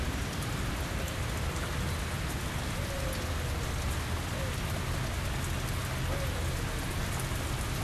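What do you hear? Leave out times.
Steady rain falling.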